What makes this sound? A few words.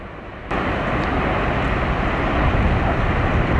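ambient noise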